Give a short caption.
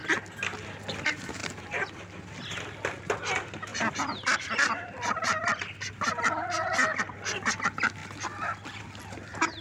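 A mixed flock of chickens, ducks and helmeted guineafowl calling: many short, sharp clucks, squawks and quacks overlapping in quick succession.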